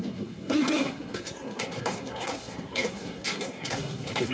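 Metal utensils clinking and scraping against steel bowls and a large aluminium cooking pot as food is dished out, a few separate sharp clinks at uneven intervals.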